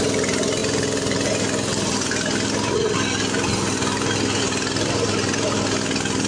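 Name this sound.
engine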